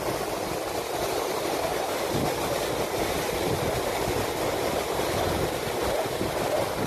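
Ocean surf: waves breaking and washing in, a steady rushing noise.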